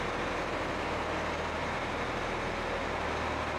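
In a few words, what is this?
tractor engine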